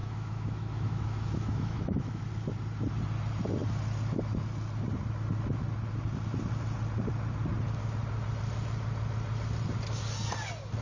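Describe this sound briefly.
The International D190 eight-cylinder diesel in a 1987 International S1700 truck idles steadily.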